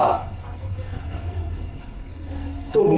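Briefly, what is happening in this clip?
A steady high-pitched tone.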